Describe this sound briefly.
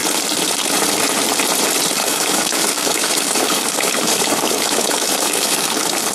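Rainwater dripping fast and hard: a faint, steady, dense patter of many drops, with a few louder single drips standing out.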